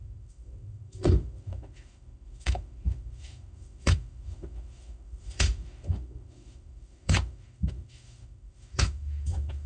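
Homemade slime being pressed, slapped and pulled by hand on a wooden floor: a sharp smack or pop every second or two, some much louder than others.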